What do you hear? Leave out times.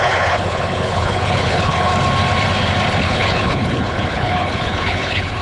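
Loaded coal train of freight cars rolling past on steel rails, a steady rumble of wheels with thin, steady squealing tones from the wheels.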